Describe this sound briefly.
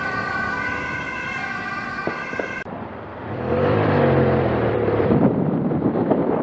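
Ambulance siren sounding as the ambulance drives past on an emergency run.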